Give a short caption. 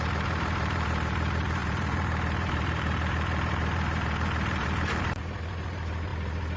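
A bulldozer's heavy diesel engine running steadily with a deep low hum.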